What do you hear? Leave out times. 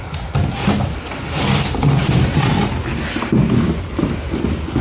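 Cardboard box being slid off a shelf, handled and its lid lifted off: rustling and scraping with several knocks.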